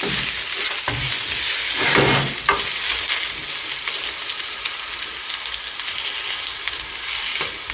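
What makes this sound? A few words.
frying eggs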